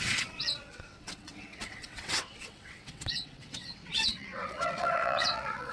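Chickens calling: short high chirps every second or two, and a longer drawn-out call from about four and a half seconds in. A few light clicks sound among them.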